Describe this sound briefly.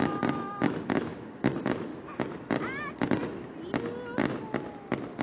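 Fireworks display.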